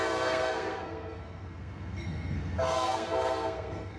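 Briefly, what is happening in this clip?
A GE P42DC Genesis diesel locomotive's air horn sounding the grade-crossing signal, long, long, short, long, as an Amtrak Superliner passenger train passes at speed, with the rumble and clatter of wheels on rail.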